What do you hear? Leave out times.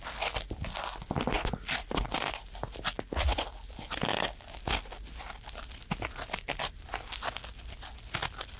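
Cotton swabs rubbing and scraping inside both silicone ears of a binaural microphone at once: an irregular close-up crackly scratching with a few louder scrapes.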